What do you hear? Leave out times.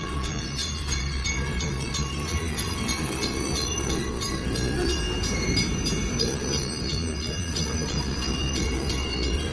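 Freight cars rolling across a street grade crossing: a steady rumble and clatter of steel wheels on the rails, with thin high wheel squeals, over a grade-crossing bell ringing fast and evenly.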